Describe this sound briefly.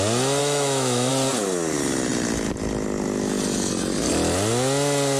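Stihl chainsaw bucking a dead ash log into firewood rounds.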